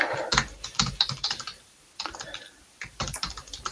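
Typing on a computer keyboard: two quick runs of keystrokes with a short pause between them, faint.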